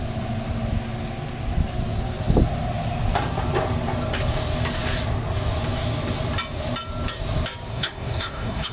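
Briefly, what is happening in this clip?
Flank steak sizzling on a flat-top griddle, a steady hiss over a low steady hum.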